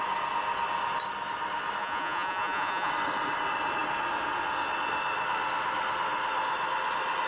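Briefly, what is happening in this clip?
Sound-equipped (DCC) HO scale EMD F3A model diesel locomotive running along the track, its onboard speaker playing a steady diesel engine sound.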